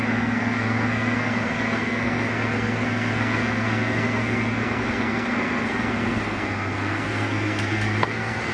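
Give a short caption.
Crawler bulldozer's diesel engine running steadily as the dozer shoves dirt.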